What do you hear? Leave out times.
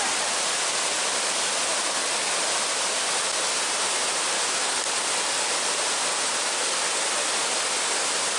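Small waterfalls in a rocky mountain stream, water pouring and splashing over the rocks in a steady, even rush.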